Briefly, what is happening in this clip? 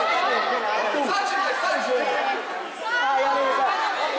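Many voices talking and calling out over one another at once, an indistinct chatter from the children on the pitch and the onlookers.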